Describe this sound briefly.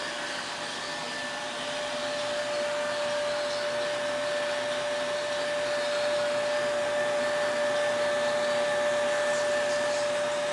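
Shanklin A27A automatic L-sealer shrink-wrap machine running: a steady whir with a constant whine over it, and faint light clicks now and then.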